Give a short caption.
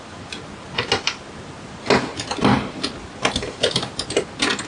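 Scattered small clicks and ticks of a precision screwdriver with a PH00 bit undoing the tiny screws that hold the fan shroud to a laptop's heatsink, coming in short clusters with pauses between.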